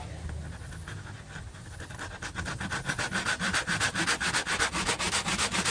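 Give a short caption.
A handsaw cutting through an MDF board in rapid, even back-and-forth strokes.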